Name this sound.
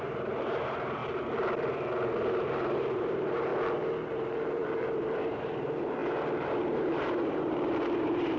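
aircraft engine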